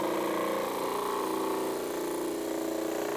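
Disc sander running steadily with a motor hum, a wooden bandsaw box pressed against the abrasive disc to sand its curved sides down to the paper pattern line.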